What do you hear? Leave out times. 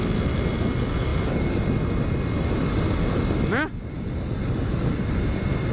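Steady rush of wind and road noise on the microphone of a motorcycle riding at speed, with the bike's engine running underneath.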